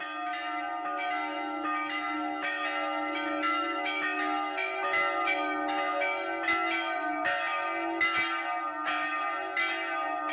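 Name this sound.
church bell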